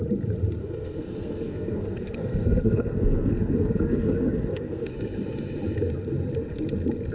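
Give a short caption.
Muffled underwater water noise picked up by a camera in a waterproof housing: a dense, steady low rumble of moving water with scattered faint ticks.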